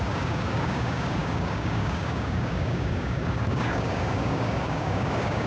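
Steady rushing and splashing of floodwater pushed aside by a car driving through it, with a low rumble underneath. There is a short click a little past the middle.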